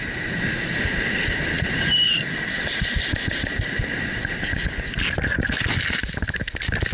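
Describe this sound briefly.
Rushing wind on the microphone of a camera carried at speed down a ski run, mixed with the scrape and chatter of edges on packed snow, with a steady high whistle throughout.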